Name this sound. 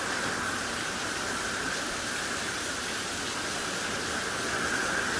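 rain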